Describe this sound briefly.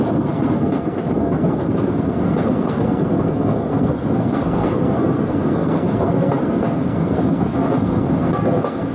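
Steam-hauled heritage railway passenger coach running along the line: a steady rumble of wheels on the track, with the clickety-clack of rail joints, heard through an open carriage window.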